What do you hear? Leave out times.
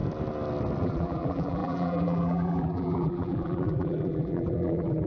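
Sport motorcycle engine heard onboard at track speed, under a heavy rush of wind. The engine note falls as the bike brakes hard from high speed, jumps at downshifts, and rises again as the bike accelerates out of the corners, several times over.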